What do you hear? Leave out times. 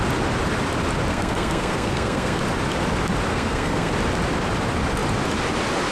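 Steady rushing of a mountain stream, with a few faint, sharp crackles from a wood campfire scattered through it.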